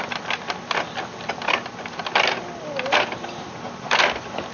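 Irregular plastic clicks and knocks from a toy crane truck's boom being lowered and handled, with a few louder knocks.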